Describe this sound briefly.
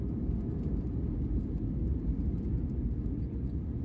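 Cabin noise inside an Airbus A320-214: a steady low rumble of its CFM56 engines and airflow, heard from a window seat.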